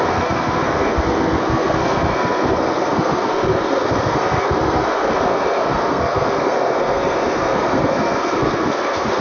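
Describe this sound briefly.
Steady road and engine noise of a car driving at speed, heard from inside the cabin, with a few faint steady whining tones under the even rumble.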